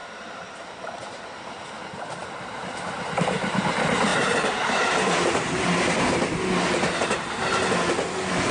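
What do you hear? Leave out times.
JR 211-series six-car electric train passing close by while accelerating, its motor cars' traction motors growling and its wheels clattering over the rail joints.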